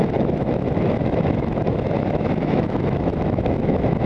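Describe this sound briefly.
Wind buffeting a skier's camera microphone during a downhill run, mixed with the hiss of skis gliding over packed snow.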